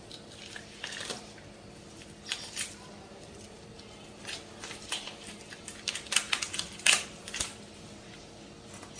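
Raw chicken being skinned and pulled apart by hand: irregular wet tearing and crackling in short clusters, busiest and loudest a little past the middle.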